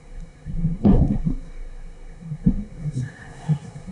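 Hands pushing a jumper wire into a solderless breadboard on a table: a sharp knock about a second in, a duller one a little before three seconds, and soft rustling and tapping between them.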